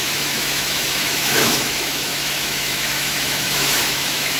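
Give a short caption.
Water gushing from a pipe into a concrete lobster holding tank.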